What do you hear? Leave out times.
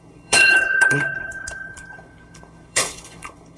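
Tableware at a clam meal.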